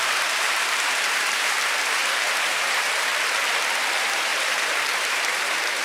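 Large audience applauding steadily, dying down a little near the end.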